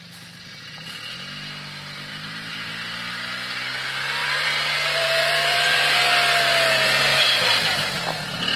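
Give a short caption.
ATV engine running as the quad is ridden through snow. Its pitch rises and falls with the throttle.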